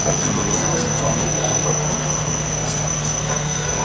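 A steady low electrical hum with a thin, high steady whine above it, under faint background talk.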